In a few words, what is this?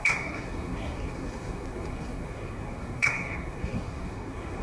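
penguin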